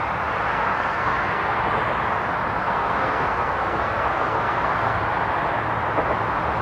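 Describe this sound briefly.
Steady, even roar of distant city traffic, with no bird calls standing out above it.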